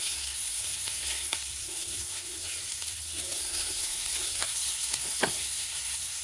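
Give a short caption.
Marinated mutton chops sizzling in hot oil on a flat tawa griddle.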